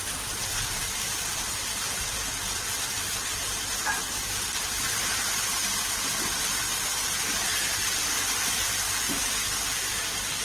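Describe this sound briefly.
Orek tempe with shrimp in sweet soy sauce sizzling in a non-stick wok, a steady hiss as the sauce cooks down into the tempe and tofu.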